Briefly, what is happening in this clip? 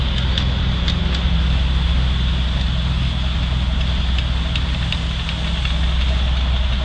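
The engine of a 5-inch gauge Maxitrak Planet model locomotive runs steadily as the loco laps the track.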